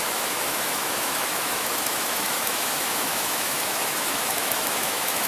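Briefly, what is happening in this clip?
Steady, even hiss of running water with a few faint ticks like drips.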